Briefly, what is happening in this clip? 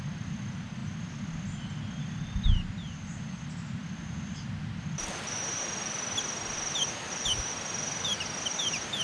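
Outdoor insect chorus: a steady, high, pulsing trill throughout.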